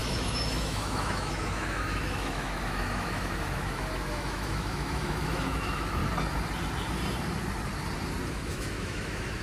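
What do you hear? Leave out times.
Heavy prime-mover truck's diesel engine running steadily as it slowly tows a train car on a multi-axle low-loader trailer, a low rumble throughout.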